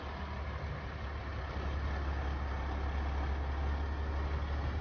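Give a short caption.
A truck driving at road speed.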